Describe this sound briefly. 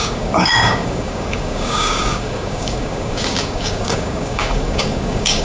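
Close-up eating by hand: chewing and wet mouth clicks, with fingers scraping rice and fish curry on a stainless steel plate.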